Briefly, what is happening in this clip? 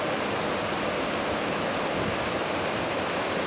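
Steady rush of a rocky creek's water spilling over a small cascade and stones.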